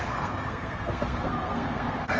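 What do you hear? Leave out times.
Steady rush of freeway traffic, with tyres and engines of passing cars and trucks and a low engine hum at times. The level jumps abruptly a few times.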